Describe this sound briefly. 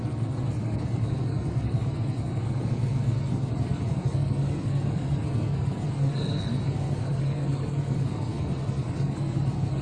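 Heavy truck's diesel engine and tyre noise heard inside the cab while cruising along the road, a steady low drone.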